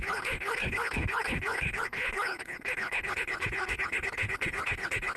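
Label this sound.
squeaky toy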